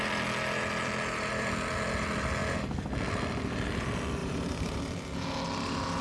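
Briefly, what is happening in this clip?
36-foot Cigarette Gladiator powerboat running at speed, its engines giving a steady drone over a constant rushing noise.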